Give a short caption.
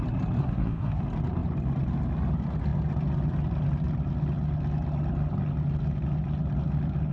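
Performance powerboat's engines idling with a steady low rumble as the boat moves slowly at dead-slow speed.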